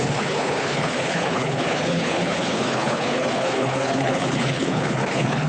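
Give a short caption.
Many small demolition derby cars' engines revving together in an indoor arena, a loud, steady din of overlapping engines rising and falling in pitch.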